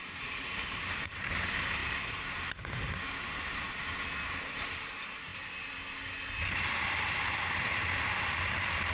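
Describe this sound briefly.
Aircraft engine and slipstream wind rushing past the open door of a jump plane.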